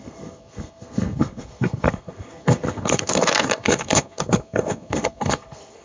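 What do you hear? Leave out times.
Handling noises.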